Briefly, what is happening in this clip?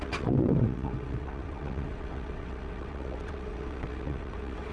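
A large engine running steadily.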